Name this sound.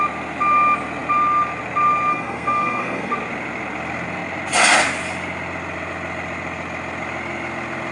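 truck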